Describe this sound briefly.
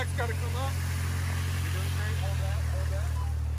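Jeep engine running under load during a mud recovery on a tow strap, a steady low drone whose pitch shifts a few times as the revs change.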